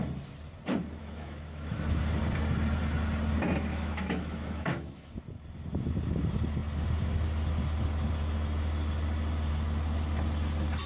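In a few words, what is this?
truck engine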